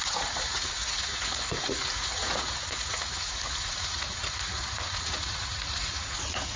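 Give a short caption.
Pork belly strips sizzling on a hot seasoned iron cauldron-lid griddle: a steady high hiss with scattered small pops and spatters.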